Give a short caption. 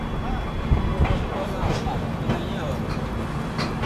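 LHB passenger train coach rolling slowly along a station platform: a steady low rumble and hum with occasional clicks and knocks from the wheels.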